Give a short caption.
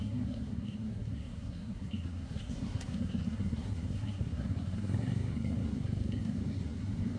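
Street traffic.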